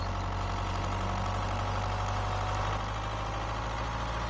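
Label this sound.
tractor engine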